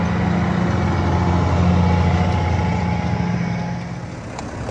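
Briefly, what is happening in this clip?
Claas Axion 850 tractor's six-cylinder diesel engine running steadily under load as it pulls a 6-metre Unia Max cultivator through the soil.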